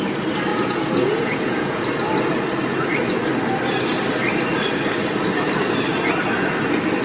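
Outdoor ambience: a steady background hiss with rapid high-pitched insect ticking in repeated clusters and a few faint, short bird chirps.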